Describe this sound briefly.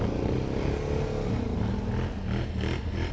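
Yamaha Grizzly 700 ATV's single-cylinder engine running under way on a dirt track.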